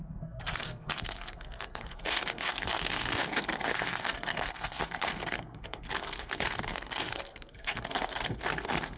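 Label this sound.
foil wrapper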